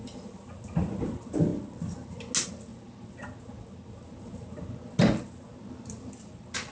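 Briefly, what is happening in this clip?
Scattered light clicks and taps as stiff copper electrical wires are bent and handled against a metal junction box, with two sharper clicks standing out. A low steady hum runs underneath.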